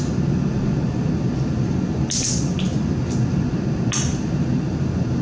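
Snow crab legs being eaten close to the microphone: about half a dozen short, sharp, wet clicks as shell is picked and the meat chewed, the loudest about two seconds in, over a steady low hum.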